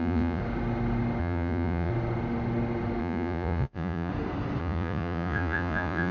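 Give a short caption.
Steady electric hum with several steady tones from an Auckland electric multiple-unit train standing at the platform.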